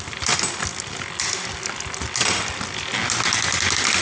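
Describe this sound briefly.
Mountain bike rear wheel spun by hand in a repair stand.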